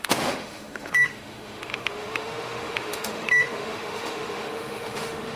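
Microwave oven door shut with a knock, keypad presses with two short beeps as the timer is set to 1:30, then the oven running with a steady hum.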